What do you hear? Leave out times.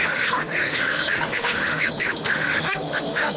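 A flock of domestic ducks quacking in a low, continuous chatter, mixed with rapid clicking and splashing from bills dabbling in the water.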